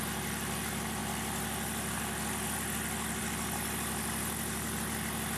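Small Robinson helicopter running steadily on the ground, engine and main and tail rotors turning at an unchanging pace.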